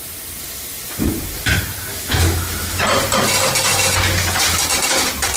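Dover elevator doors opening at a floor: a clunk about half a second in, then the door operator's low hum with clicking and rattling as the stainless doors slide open.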